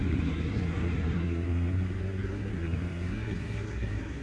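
An engine running steadily, a low hum with a few held tones.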